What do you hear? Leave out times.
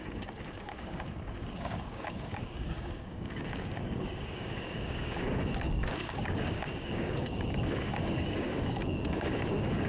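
Mountain bike riding down a dirt and gravel trail: tyres rumbling over the surface and the bike rattling, with many sharp clicks and knocks over a steady hiss of wind on the microphone.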